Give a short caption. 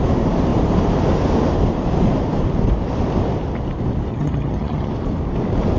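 Wind buffeting the microphone of a camera moving along with a cyclist: a loud, steady rumble with no breaks.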